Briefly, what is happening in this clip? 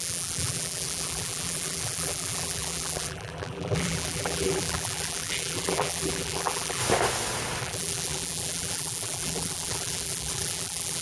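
Handheld sparklers burning with a steady fizzing hiss.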